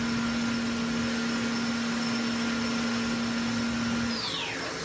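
Spindle of an Okuma MILLAC 800VH machining center turning a small cutting tool, with a steady hum over a loud even hiss. About four and a half seconds in the hum stops and a high whine falls quickly in pitch as the spindle spins down.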